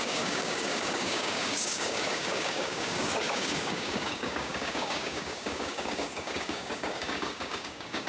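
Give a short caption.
Kintetsu 50000 series 'Shimakaze' electric express train running through a station at speed without stopping: a loud rush of the cars going by, with wheels clattering over the rail joints.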